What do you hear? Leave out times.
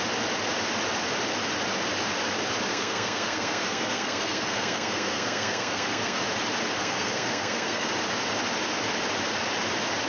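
Waterfall cascading: a steady, unchanging rush of falling water.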